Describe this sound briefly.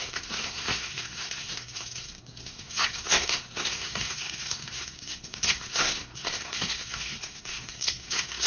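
Foil trading-card pack wrappers crinkling and tearing as card packs are torn open and handled, in a steady run of irregular crackles.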